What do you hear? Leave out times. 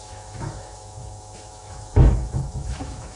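Light knocks and clicks of kitchen utensils and cookware being handled while cooking.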